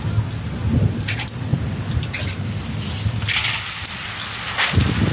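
Heavy rain pouring down onto a paved lane and roofs: a steady hiss, with uneven low rumbling underneath that grows stronger near the end.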